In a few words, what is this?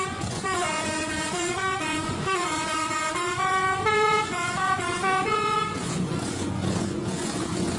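bus horn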